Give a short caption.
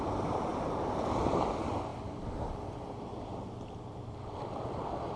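Ocean surf on a sandy beach: small waves breaking and washing up the shore.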